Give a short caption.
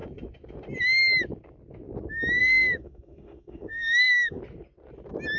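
Short-toed snake eagle calling.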